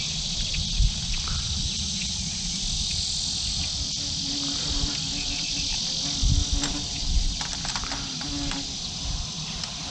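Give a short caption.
Insects buzzing steadily.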